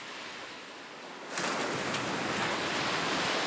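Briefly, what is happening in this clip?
Ocean surf: waves breaking on the shore one after another.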